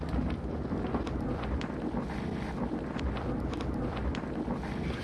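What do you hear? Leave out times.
Steady low rumble of storm wind, with scattered small clicks and crackles through it. It opens on the fading tail of a loud bang.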